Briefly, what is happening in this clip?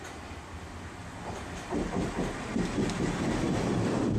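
Amtrak Acela Express high-speed trainset passing at speed.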